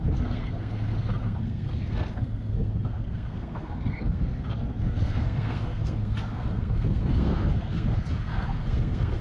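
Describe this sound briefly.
Boat engine idling with a low steady hum, with wind buffeting the microphone and water splashing at the hull.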